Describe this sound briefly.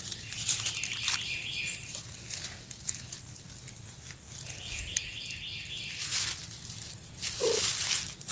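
Dry fallen bamboo leaves crackling and rustling in irregular bursts as cats roll about on them and are petted.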